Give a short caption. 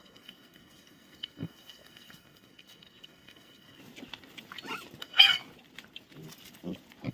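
Herd of black pigs and piglets grunting and snuffling.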